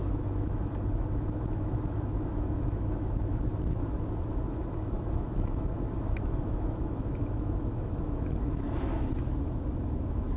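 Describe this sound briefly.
Steady car driving noise: engine and tyres on the road making a continuous low rumble, with a few short hisses.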